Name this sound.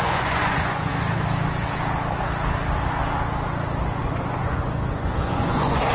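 passing car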